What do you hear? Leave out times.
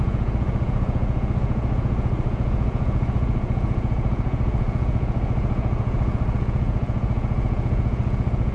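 Honda Clubman motorcycle engine running at a steady, unchanging pitch.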